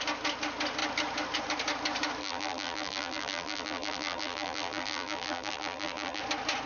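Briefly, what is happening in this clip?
Tractor's diesel engine running steadily, driving a belt-driven tubewell pump.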